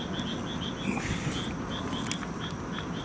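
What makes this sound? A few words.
animal call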